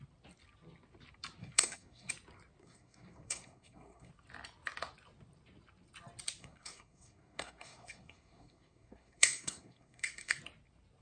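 Snow crab leg shells being snapped and cracked apart by hand, a string of sharp cracks and clicks, the loudest about two-thirds through, between soft close-up chewing and mouth sounds.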